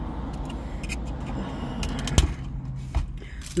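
Paper wrapper being stripped off a drinking straw: light rustling with a few sharp clicks and snaps, the sharpest a little over two seconds in.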